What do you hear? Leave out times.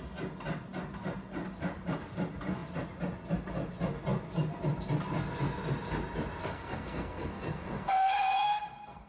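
Steam tank locomotive hauling a coach over a level crossing.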